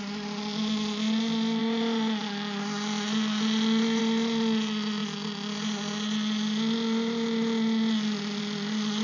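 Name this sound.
nitro engine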